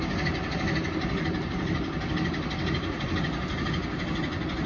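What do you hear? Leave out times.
Slow-running marine diesel engine of an inland cargo barge running steadily under way, a continuous low drone.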